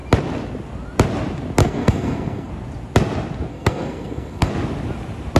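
Aerial fireworks shells bursting overhead at a display: about ten sharp booms come at uneven intervals, sometimes two close together, and each trails off in a rolling echo.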